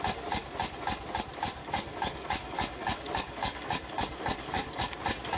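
Vintage Landini tractor's single-cylinder hot-bulb (testa calda) engine idling with a slow, even beat of about four strokes a second.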